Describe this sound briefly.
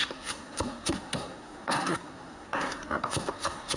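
Cleaver mincing shallots on a thick round wooden cutting board.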